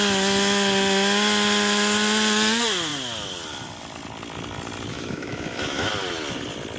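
Two-stroke top-handle chainsaw cutting through a walnut log at full throttle, with a steady high engine note. About two and a half seconds in, the cut finishes and the throttle is released. The engine winds down to a lower idle, with one short rev blip about two-thirds of the way through.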